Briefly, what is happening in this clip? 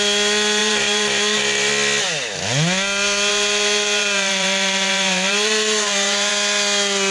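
Stihl MS 441 two-stroke chainsaw running at full throttle, cutting through a log thicker than its bar is long. Its revs drop and pick back up several times.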